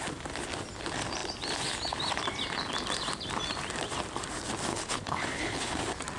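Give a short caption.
Rustling and crackling of the floating hide's silver-lined tent fabric as it is handled and fitted onto the hide's frame, with several sharp clicks and knocks scattered through.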